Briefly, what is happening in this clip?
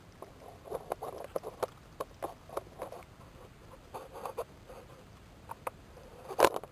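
A hand digging and feeling around in mud and dry twigs and leaves at the mouth of a small eel hole: a string of short, scratchy crackles and scrapes.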